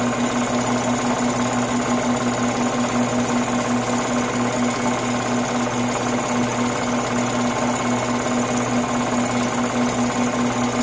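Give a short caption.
SPEX SamplePrep 8000D Mixer/Mill running: the electric motor hums while the two vial clamps shake back and forth in a steady, rapid mechanical rattle.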